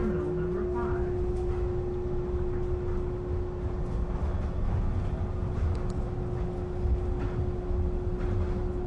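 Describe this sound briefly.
Automated airport people-mover tram running along its guideway, heard from inside the front car: a steady low rumble of the running gear under a constant electric hum.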